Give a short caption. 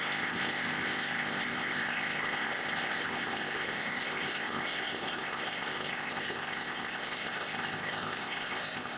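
Borewell drilling rig hammer-drilling into rock: a loud, steady, rapid hammering with the rush of compressed air blowing dust and cuttings out of the hole, over the rig's running engine.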